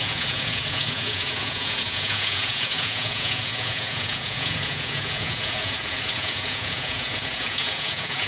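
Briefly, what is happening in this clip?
Flour-coated chicken fillet deep-frying in oil in a steel kadhai.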